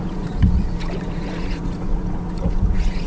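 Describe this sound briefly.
A boat sitting on open water: a steady low mechanical hum from the boat runs throughout, broken by three dull low thumps.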